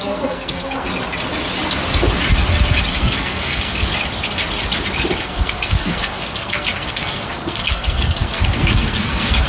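Water trickling and splashing as grapes are handled in a basin of water, with many small crackles and irregular low thumps.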